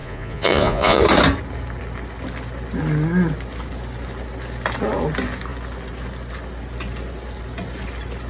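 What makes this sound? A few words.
wok stirring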